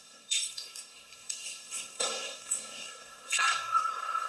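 Metal fork and plates clinking as a plate of food is moved and set down: a few sharp clicks, the loudest about three and a half seconds in, followed by a short ringing tone.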